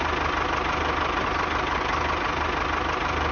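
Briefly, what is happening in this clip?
Mini DIY tractor running steadily with an engine-like drone while it pushes sand with its dozer blade.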